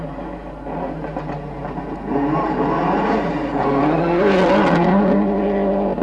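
Subaru Impreza WRC rally car's turbocharged flat-four engine revving up and down as the car drives hard past on gravel. It grows louder and is loudest about two-thirds of the way through, with a hiss of flung gravel as it comes closest.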